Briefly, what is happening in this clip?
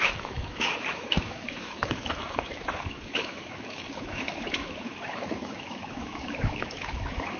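Muddy stormwater rushing and splashing in a channel it is cutting through a gravel driveway.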